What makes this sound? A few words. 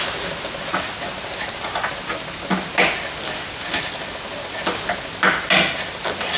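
wire connector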